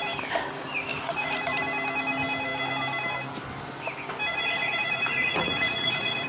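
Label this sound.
phone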